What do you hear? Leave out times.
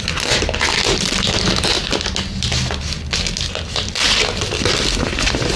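Cadbury Dairy Milk Silk bar's wrapper being torn open and its aluminium foil inner wrap unfolded by hand: dense, irregular crinkling and tearing of wrapper film and foil, coming in louder spells.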